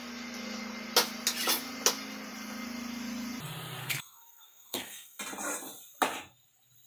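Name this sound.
frying food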